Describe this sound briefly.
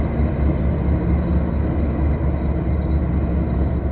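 GO Transit diesel passenger train running away along the tracks, its low rumble slowly fading as it recedes.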